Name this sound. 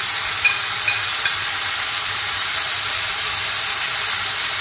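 sizzling food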